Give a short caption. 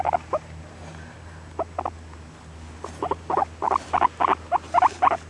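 Long-haired guinea pig making short, repeated squeaks.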